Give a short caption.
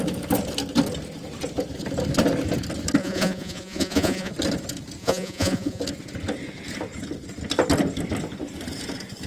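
Wooden bullock cart drawn by a pair of bullocks rolling along a dirt road: a steady rattle and clatter of the cart with many small knocks and clicks.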